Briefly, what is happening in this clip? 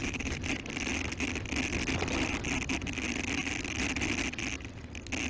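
A loaded touring bicycle and trailer rolling along a rough trail.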